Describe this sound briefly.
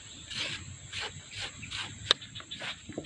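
A steady high-pitched insect drone.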